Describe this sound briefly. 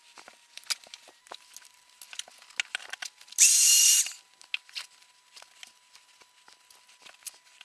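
Hand tools and thick orange high-voltage cable being handled on a workbench: scattered clicks and knocks.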